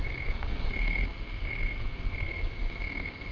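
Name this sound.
cricket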